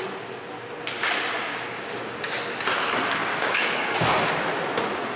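Youth ice hockey play in a rink: sticks clacking on the puck and ice with sharp knocks and skate scraping after the faceoff, then a referee's whistle blows near the end to stop play.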